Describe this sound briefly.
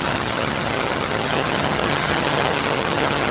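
Steady rush of churning whitewater in a mountain river.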